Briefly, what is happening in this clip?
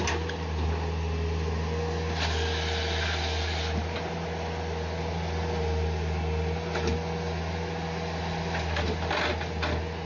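Bobcat S300 skid steer's diesel engine running steadily with a constant hydraulic whine as the grapple saw works logs.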